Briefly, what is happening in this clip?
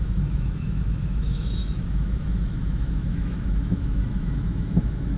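Dense motorbike and car traffic heard from inside a car moving slowly through it: a steady low rumble of engines and road noise, with motorbikes close alongside.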